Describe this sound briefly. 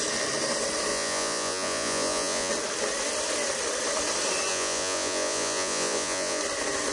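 Ridgid 18-volt cordless electric chainsaw with a 12-inch bar cutting through a knotty crotch of cherry log.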